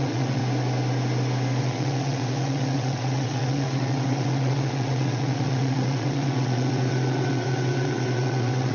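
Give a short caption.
CNC milling machine spindle running with a 6 mm solid carbide end mill cutting the workpiece under flood coolant.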